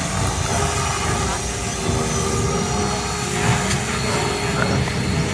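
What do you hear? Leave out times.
Distant electric RC plane with a 2208 1000kv brushless motor.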